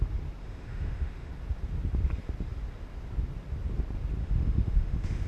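Low, uneven rumble of wind buffeting the camera's microphone, with a brief hiss about five seconds in.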